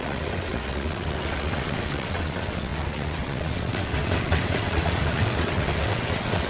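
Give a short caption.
Two steam locomotives double-heading a train, Strasburg Rail Road's No. 89 (a 2-6-0) and No. 90 (a 2-10-0), working steadily with rail clatter.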